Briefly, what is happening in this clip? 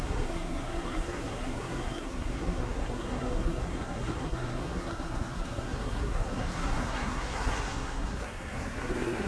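Ashok Leyland sleeper coach cruising at highway speed, heard from the front of the cabin: a steady low engine and tyre rumble with road noise.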